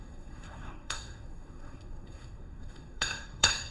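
A metal utensil stirring salad with a thick yogurt dressing on a ceramic plate, with soft wet mixing and a few sharp clinks against the plate, the loudest about three and a half seconds in.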